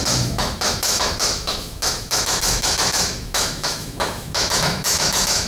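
Chalk writing on a chalkboard: a rapid, uneven run of sharp taps and short scratches as words are written.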